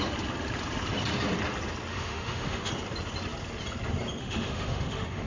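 Heavy diesel engine of a loaded Ashok Leyland 22-tyre bulk cement tanker truck running with a low, steady rumble as it pulls away around a hairpin, easing slightly as it moves off. A brief rush of noise comes about a second in.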